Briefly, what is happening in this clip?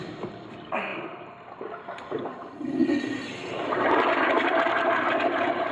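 Porcelain wall-mounted urinal flushing.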